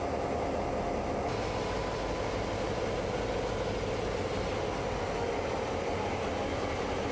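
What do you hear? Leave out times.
A pair of Roots-blown EMD 645E diesel-electric locomotives running steadily as they haul a cattle train slowly past, with the wagons rolling behind.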